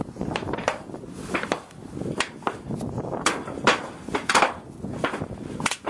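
Footsteps crunching and swishing through tall dry grass and brush, a run of irregular sharp crackles over low rumble.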